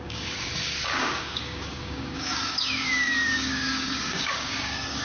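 Automatic melamine tray polishing machine running: a steady hiss of grinding and rubbing, joined about two seconds in by a low steady hum. About halfway through there is a falling whine, and near the end a couple of short knocks from the moving fixtures.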